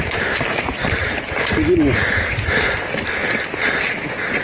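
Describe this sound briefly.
Irregular footsteps crunching on loose gravel.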